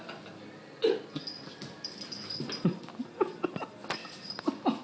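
Two kittens play-fighting on a vinyl floor: irregular short thumps and taps from paws and bodies, with one sharp click about four seconds in.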